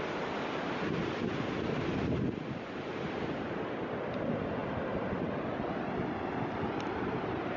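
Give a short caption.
Breeze blowing across the camera microphone together with surf washing onto the beach.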